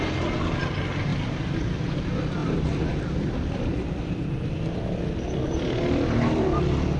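Busy city street ambience: a steady low rumble of road traffic, growing a little louder in the last few seconds.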